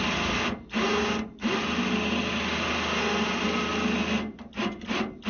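Badland ZXR 2500 electric winch motor running in starts and stops as it reels its steel cable in: a run of under a second, a short one, a longer run of nearly three seconds, then several quick blips near the end as the hook is snugged up to the fairlead.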